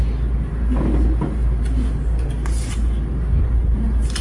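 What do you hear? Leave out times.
Trading cards being handled and sorted by hand: a few short rustles and flicks of card stock scattered through, over a steady low hum.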